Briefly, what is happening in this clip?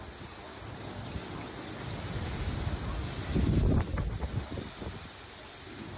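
Hurricane wind and heavy rain: a steady hiss of rain with gusts buffeting the microphone in low rumbles that swell and fade.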